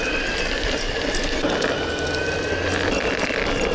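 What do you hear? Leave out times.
Boosted Board electric skateboard running at top speed.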